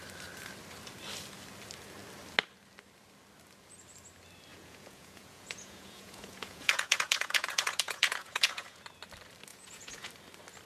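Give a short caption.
Crinkling, scraping and rustling of a black tarp as a barefoot person moves across it and smears paint with gloved hands, with clusters of sharp clicks and crackles scattered through.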